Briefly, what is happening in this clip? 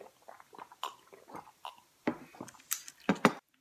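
Water gulped from drinking glasses.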